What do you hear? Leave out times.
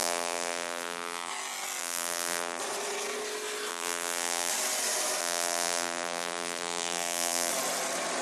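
A field of stock cars racing on an asphalt short track.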